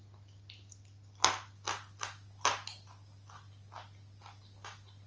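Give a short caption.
A piece of lump chalk being chewed and crunched in the mouth. Short, sharp crunches come singly.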